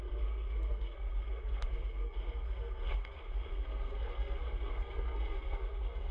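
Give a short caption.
Wind and road noise on a handlebar-mounted action camera as the bicycle moves off and rides at speed.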